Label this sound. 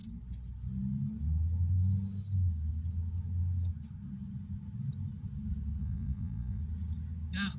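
car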